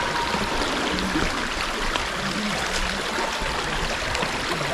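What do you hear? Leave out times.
A stream of running water, a steady rushing flow.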